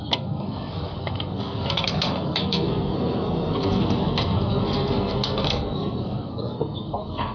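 Scattered clicks and light knocks as a patched inner tube and an old-piston hot-patch vulcanizing clamp are handled and set in place, over a steady low hum.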